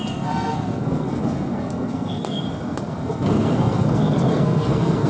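Steady outdoor noise of road traffic, with a short toot about half a second in and two sharp clicks around two and a half seconds in. The noise gets louder about three and a half seconds in.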